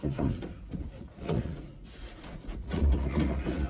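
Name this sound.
ratchet wrench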